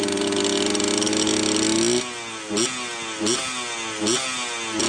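Yamaha 125ZR single-cylinder two-stroke engine revving through an aftermarket steel exhaust made to look stock. It is held at steady high revs for about two seconds, then falls away and is blipped four times in quick succession.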